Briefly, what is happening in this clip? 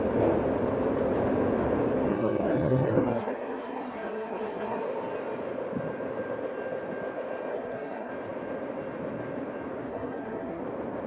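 Rolling noise of a freight train's rear cars, autoracks at the tail, moving away on jointed rail.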